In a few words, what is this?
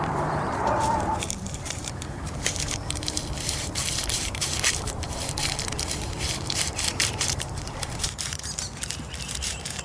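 dog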